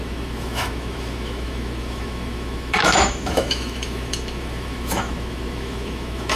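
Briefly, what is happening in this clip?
Irregular knife strokes on a plastic cutting board as carrots are sliced and cut into strips.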